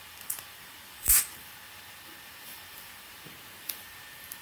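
Plastic K'nex building pieces being handled and snapped together: one sharp, loud click about a second in, then a few faint clicks.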